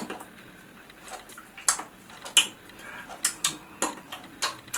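Sparse, irregular soft clicks and taps, about a dozen over five seconds, from a person signing in British Sign Language as his hands meet and his mouth moves.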